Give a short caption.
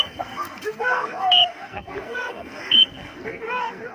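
A crowd shouting and calling out over one another.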